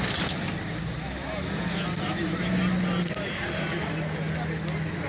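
Lifted Jeep's engine running at low revs, its tone swelling and easing, as its front tires bear down on a small car's front end. A few sharp clicks come near the start and again around the middle.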